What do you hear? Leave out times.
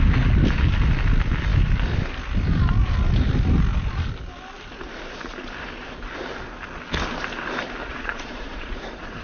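Mountain bike rolling along a dirt singletrack.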